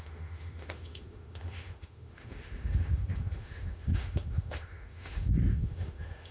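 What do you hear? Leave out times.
Footsteps of someone walking through grass and onto a gravel floor, over a low rumble on the microphone.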